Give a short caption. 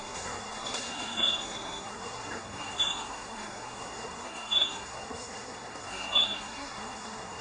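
Fujitec traction elevator car descending with a steady running hum.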